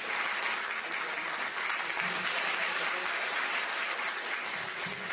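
Audience applauding steadily, easing slightly near the end.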